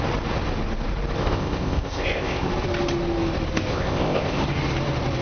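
PHX Sky Train people mover running along its elevated guideway, heard from inside the car: a steady rumble with a faint motor whine that drifts slightly in pitch, and a few light clicks.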